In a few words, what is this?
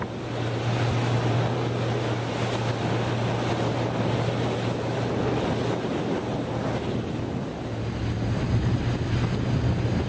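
motorboat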